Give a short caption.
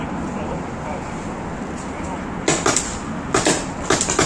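Paintball markers firing.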